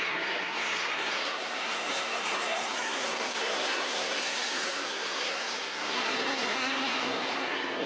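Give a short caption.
Jet engines of an Airbus A330 twin-engine airliner on final approach with its landing gear down, passing low overhead.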